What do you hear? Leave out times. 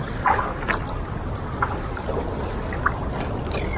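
Steady wind and light chop lapping against a small skiff's hull, with a few short knocks scattered through.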